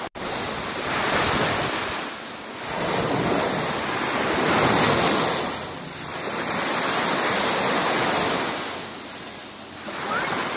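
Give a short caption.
Wind and surf.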